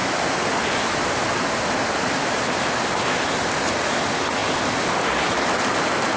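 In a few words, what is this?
river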